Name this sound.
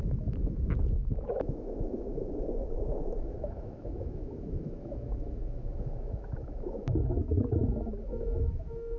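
underwater water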